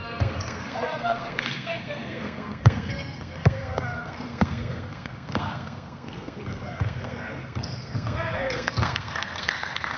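A basketball being dribbled on a hardwood gym floor: several single bounces a little under a second apart in the middle stretch, with players' voices around them.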